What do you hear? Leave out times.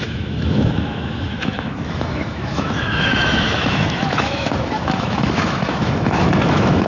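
Hoofbeats of a ridden horse cantering on sand, a run of soft impacts under an occasional voice.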